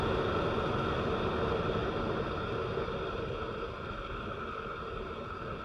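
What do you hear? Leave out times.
Vehicle driving on a rain-wet road: steady engine and tyre noise with a constant hum.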